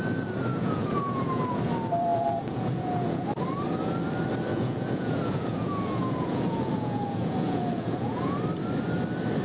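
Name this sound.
police siren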